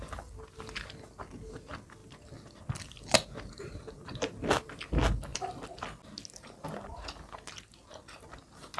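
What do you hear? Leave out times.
Close-miked eating by hand: chewing rice and curry with wet lip smacks and many irregular sharp mouth clicks, along with fingers squishing rice on a steel plate.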